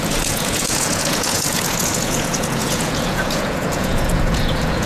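Footsteps of a person walking: a run of light, sharp clicks and scuffs, thickest in the first half and sparser toward the end.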